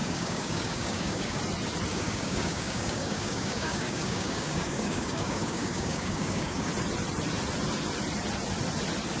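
Swollen river in flood rushing over a small waterfall: a steady, unbroken rush of white water.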